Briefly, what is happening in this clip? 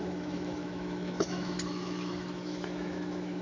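Hydroponic system's water pump running with a steady hum, and water splashing and trickling as it recirculates.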